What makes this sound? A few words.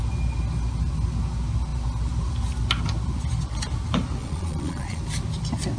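room hum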